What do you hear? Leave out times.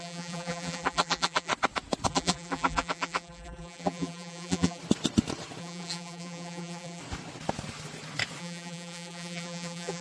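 A metal blade hammered into the cement base of a stove, chipping out an opening.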